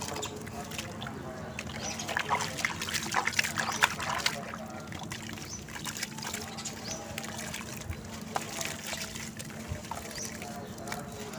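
Crumbled dry sand and cement pouring from the hands into a basin of muddy water: a run of gritty crackles with trickling splashes, densest in the first half.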